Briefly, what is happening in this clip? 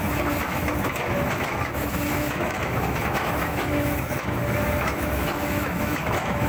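A 20-tonne class hydraulic excavator running under load, its hydraulics whining in short, repeated spells while the bucket chops into an oil palm trunk with crunching, splitting knocks of wood.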